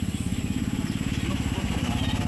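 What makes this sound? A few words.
vehicle engine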